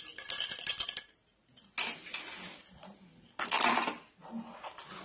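Gift packages being handled on a table: plastic wrappers crinkling and small items clicking and clinking against each other, with a quick run of clicks at the start and louder rustles about two and four seconds in.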